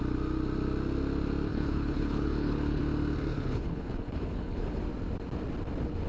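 Motorcycle engine running while riding. It holds a steady, slightly rising note for about four seconds, then the clear engine note breaks up into a rougher rushing sound.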